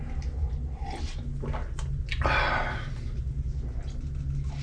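A man drinking coffee from a paper cup: a few short sips, swallows and breaths, the longest about halfway through, over a steady low hum.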